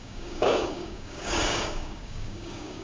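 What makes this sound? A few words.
breathing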